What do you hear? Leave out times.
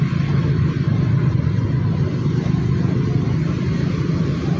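Steady low rumble of a motor vehicle engine running.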